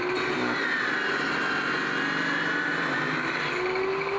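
Table saw with a circular blade running under load, ripping a long strip of wood. A loud, steady motor whine that wavers in pitch as the wood is fed through.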